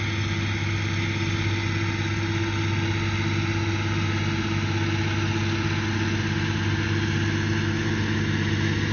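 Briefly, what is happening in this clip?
John Deere 6150R tractor's six-cylinder diesel engine running steadily under load while pulling a plough through the field.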